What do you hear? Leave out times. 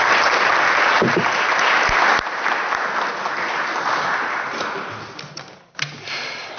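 Audience applauding.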